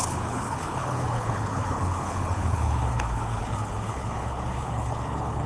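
Mitsubishi Lancer Evolution X's turbocharged four-cylinder engine running as the car pulls away down the road, a low rumble that swells about halfway through and then eases off.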